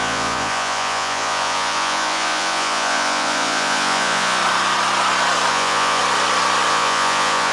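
DuroMax XP10000E portable generator engine running steadily.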